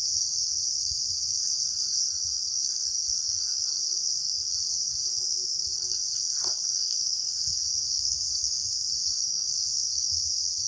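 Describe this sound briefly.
Steady, high-pitched chorus of crickets with a low rumble underneath and a few faint clicks.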